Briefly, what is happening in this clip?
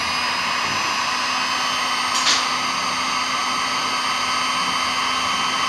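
A few light metal clinks.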